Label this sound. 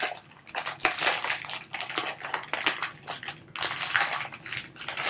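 card pack wrapper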